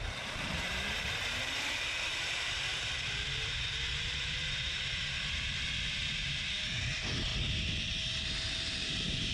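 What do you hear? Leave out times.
Zip line trolley's pulleys running along the steel cable at speed, over a loud steady rushing noise.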